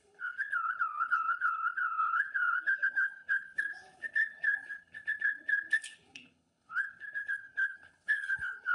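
A person whistling a tune: a string of dipping, swooping notes, then a run of held notes. It breaks off about six and a half seconds in and starts again shortly after, over faint clicks.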